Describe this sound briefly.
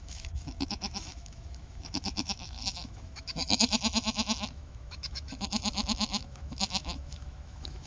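Goats bleating, a nanny goat with her newborn kid: a series of quavering bleats.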